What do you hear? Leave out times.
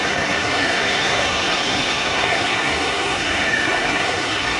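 2008 ShopSabre 4896 CNC router's 4 HP spindle cutting a plastic sheet, a steady whine over a constant roar of machine noise.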